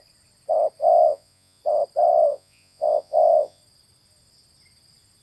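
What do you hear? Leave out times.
Spotted dove cooing.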